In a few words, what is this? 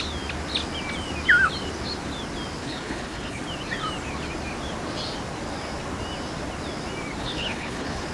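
bird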